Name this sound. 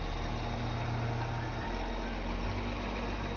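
bulldozer engine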